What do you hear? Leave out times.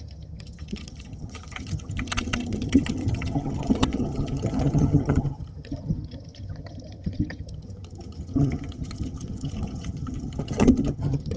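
Muffled underwater sound picked up by a camera in its housing.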